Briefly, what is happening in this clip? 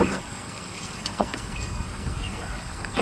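Water splashing and trickling along the hull of a small wooden sailboat under way, with many scattered drips and small splashes.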